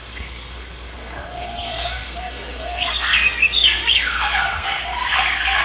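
Several birds calling at once: whistled notes that glide up and down, quick high chirps, and a run of short low notes, busier after about two seconds.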